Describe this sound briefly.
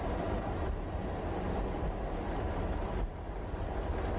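Steady flight-deck noise of an Airbus A300-600 taxiing on the ground.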